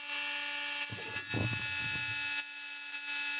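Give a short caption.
CNC plasma table cutting sheet steel.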